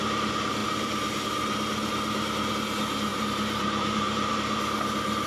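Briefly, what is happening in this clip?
Bandsaw mill running steadily with a constant hum and a high whine, as acacia logs are fed through the blade and slabbed.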